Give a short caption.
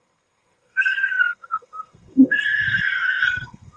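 Three short, high-pitched animal calls, like meowing.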